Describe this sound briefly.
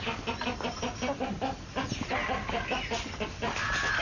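Hens clucking softly as they feed, a run of short repeated notes, with quick taps of beaks pecking at a basket of azolla.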